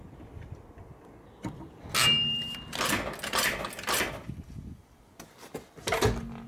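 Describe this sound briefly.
Metal clanks and scrapes of wheel work: a lug wrench on the wheel bolts and a hydraulic floor jack raising the car, in several separate bursts.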